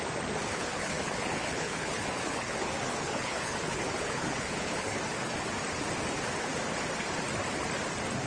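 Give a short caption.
Mountain stream water flowing steadily.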